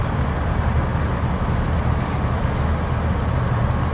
London Borough of Newham, UK - on Pudding Mill Lane train station